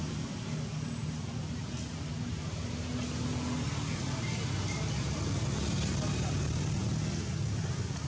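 Steady low engine drone of motor traffic.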